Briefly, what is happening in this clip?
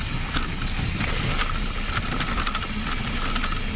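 Mountain bike rolling down a dirt trail: steady wind rumble on the microphone with tyre noise on the dirt and frequent small rattles and clicks from the bike.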